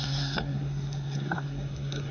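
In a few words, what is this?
water splashing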